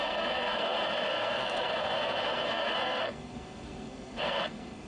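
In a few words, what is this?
radio receiver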